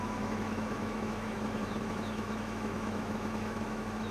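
Steady low electrical hum of running workbench equipment, with a faint even hiss.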